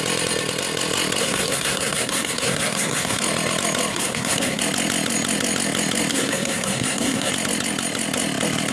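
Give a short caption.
Vintage Husqvarna 298XP two-stroke chainsaw idling steadily, set down with no hand on the throttle.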